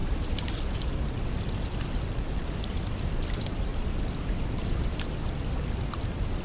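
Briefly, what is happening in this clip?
Water running through a torn-down beaver dam, a steady rushing pour, with a few faint clicks scattered through it.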